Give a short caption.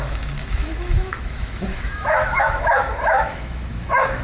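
A dog barking in short runs of quick barks.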